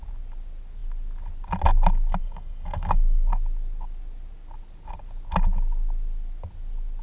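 A finch pecking and shuffling on a wooden platform feeder of mixed seed, close to the microphone: quick dry ticks and taps, bunched about one and a half and two and a half seconds in, then scattered single taps, over a low rumble.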